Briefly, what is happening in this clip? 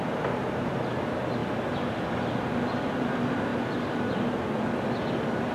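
NJ Transit commuter train approaching from a distance: a steady rumble with a faint low hum.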